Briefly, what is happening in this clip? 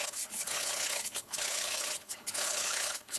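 Robot-mounted hand-tufting gun running, a steady rasping buzz as it punches yarn into the backing cloth.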